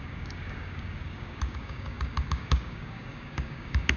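Keystrokes on a computer keyboard during code editing: sharp key clicks in a quick run about halfway through, with a few more near the end.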